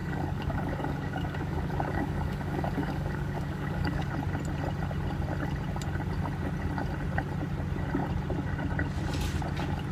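Water in a glass dab rig bubbling and gurgling steadily as a long hit is drawn through it, with a brief hiss near the end.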